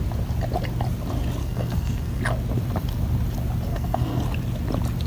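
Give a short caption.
A dog chewing and licking quietly.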